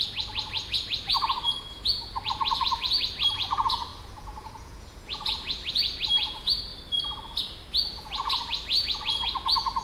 水上, Puli Township, Nantou County - Birds singing
Birds singing, Next to the woods
26 April 2016, ~05:00